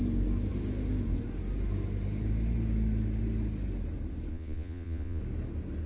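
A car engine running with a steady low hum; the hum eases off a little about three and a half seconds in.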